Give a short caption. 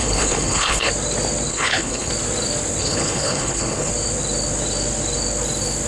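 Short, sharp knife strokes shaving curls off a wooden stick with a homemade folding knife whose blade was made from a file.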